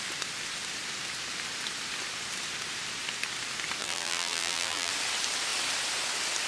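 Steady rain falling on forest leaves, with scattered drop ticks, growing heavier about halfway through.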